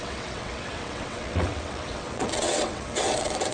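Top-loading washing machine's control dial being turned by hand: a few faint scrapes, then a dense run of rasping clicks near the end, over a steady low hum.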